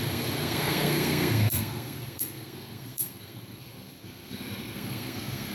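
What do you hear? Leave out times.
CRKT M16-10KZ folding knife's mechanism clicking as it is worked by hand.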